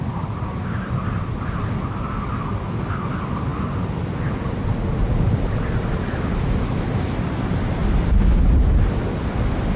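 Steady outdoor rushing noise, heaviest in the low end, with a louder low rumble about eight seconds in. A faint wavering tone sits over it in the first few seconds.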